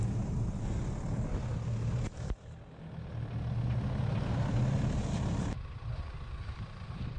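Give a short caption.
Four-wheel-drive vehicle engines running at low speed on a rough dirt trail, heard across several spliced clips.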